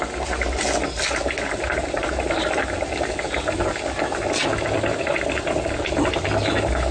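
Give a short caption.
Pots boiling and simmering on a wood-fired stove: a steady bubbling patter with many scattered sharp crackles.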